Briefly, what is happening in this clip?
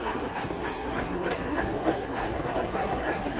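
Anyang C41-150kg pneumatic forging hammer running, its ram striking a red-hot steel ball blank in rapid, evenly repeated blows over a steady machine hum.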